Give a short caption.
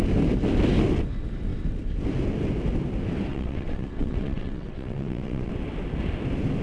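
Airflow buffeting an action camera's microphone in flight under a tandem paraglider: a loud low wind rumble that swells and fades.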